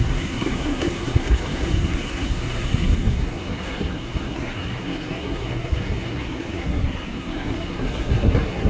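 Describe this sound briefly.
Mountain bike rolling along a dirt singletrack trail: steady tyre and wind noise with frequent knocks and rattles as the bike goes over bumps.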